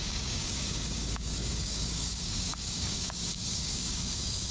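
Pempek (fried fish cakes) sizzling steadily in hot oil in a pan on a portable gas stove, over a low rumble. A metal spoon clinks against the pan three times as the pieces are turned.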